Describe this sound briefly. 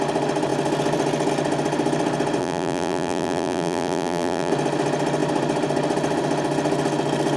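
Super 8 film projector running, a steady mechanical rattle that does not change.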